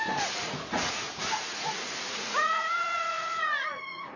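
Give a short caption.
Earthquake-simulator ride running in the dark: a loud, constant hiss and rush from the ride's effects.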